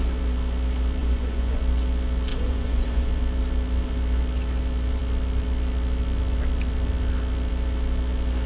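Steady electrical mains hum and hiss from a microphone with its gain boosted, with a few faint clicks.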